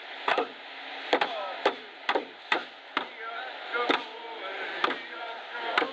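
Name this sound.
hand drum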